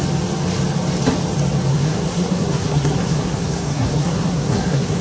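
Steady low mechanical hum, the loudest sound, over faint sizzling of sliced onions frying in oil in an aluminium pot, with a light click or two of a metal spoon near the start.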